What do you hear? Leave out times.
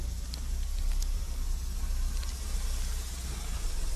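Low, steady rumble of a car driving slowly over a rough, muddy dirt road, heard from inside the cabin, with a few faint knocks and rattles.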